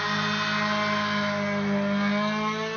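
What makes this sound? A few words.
car engine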